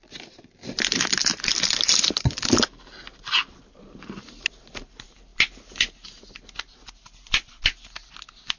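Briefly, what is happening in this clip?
Packaging of a cardboard toy advent calendar being torn open in three bursts of tearing and crinkling, with small sharp taps and clicks of toy handling in between.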